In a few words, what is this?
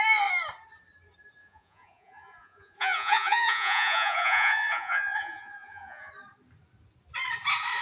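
rooster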